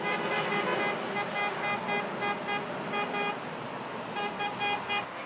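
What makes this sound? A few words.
car horn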